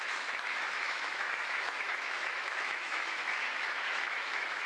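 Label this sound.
applause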